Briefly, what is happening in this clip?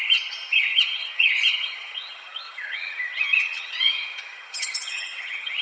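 Indian ringneck parrot (rose-ringed parakeet) calling.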